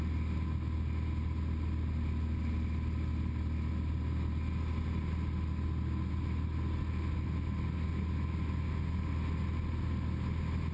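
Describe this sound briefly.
Cessna 172's piston engine and propeller droning steadily in flight, heard inside the cabin, with a steady low hum and no change in pitch.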